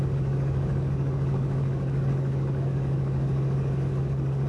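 Helicopter droning steadily, heard from inside the cabin in flight, with a strong low hum that holds one pitch throughout.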